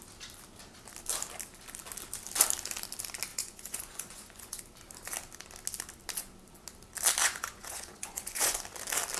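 A foil baseball card pack wrapper crinkling in irregular bursts as it is handled and torn open by hand.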